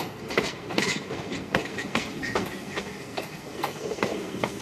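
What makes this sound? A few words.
train wheels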